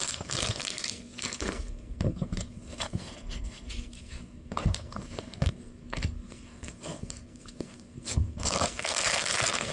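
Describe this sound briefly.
Foil Panini Prizm basketball card pack crinkling as it is handled and torn open. First comes a scatter of light taps and rustles.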